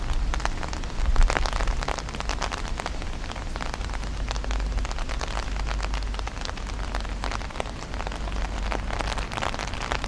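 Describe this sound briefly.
Rain falling in a crackling patter.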